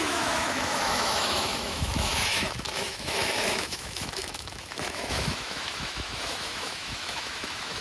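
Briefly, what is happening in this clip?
Rain falling on a stretched clear plastic-wrap sheet, a steady patter with many individual drops ticking on the plastic.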